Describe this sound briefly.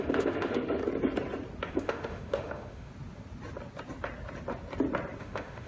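Hand screwdriver turning screws into the metal body of a fingerprint door lock.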